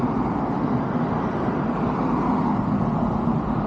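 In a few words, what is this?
traffic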